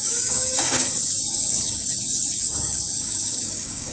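Stuffed paratha frying on a hot tawa with butter added: a steady high sizzle that eases off near the end, with a light tap of the spatula about a second in.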